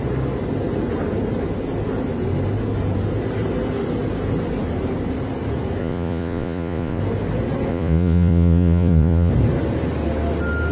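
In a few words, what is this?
wheel loader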